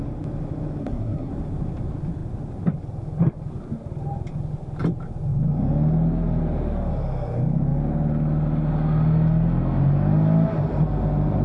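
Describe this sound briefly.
Fiat 126p's rear-mounted two-cylinder engine running as the car drives along, heard from inside the cabin.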